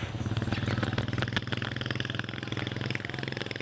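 A small engine running steadily with a rapid, even chugging.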